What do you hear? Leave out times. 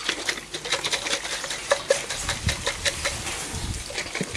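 Cream being whipped in a glass mason jar shaken hard by hand, a quick run of knocks and rattles from the liquid and the screw lid with each stroke.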